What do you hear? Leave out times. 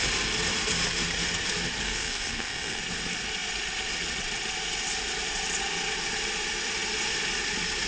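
Racing kart engine running hard at speed, heard from a camera mounted on the kart, as a steady loud mechanical buzz without a break.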